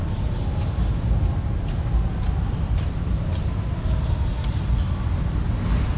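Steady low rumble of city traffic, with a few faint light ticks on top.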